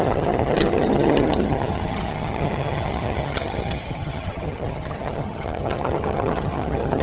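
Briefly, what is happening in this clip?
Specialized Turbo Levo electric mountain bike ridden over a dirt trail: continuous rumble and rattle from tyres and frame, with wind buffeting the action-camera microphone and a few sharp knocks.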